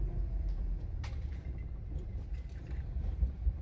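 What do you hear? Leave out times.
Car engine and tyre rumble heard from inside a car driving along a city street.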